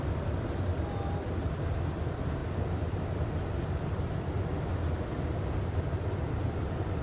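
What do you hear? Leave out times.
Steady rush of flowing river water, with a low rumble underneath.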